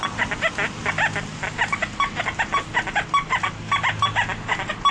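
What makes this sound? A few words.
metal detector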